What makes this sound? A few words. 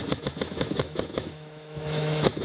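airsoft gun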